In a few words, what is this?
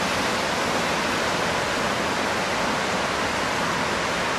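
ocean surf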